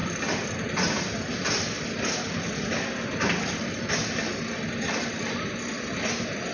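Passenger train coaches rolling slowly past, their wheels clacking over rail joints every half second to a second over a steady rumble.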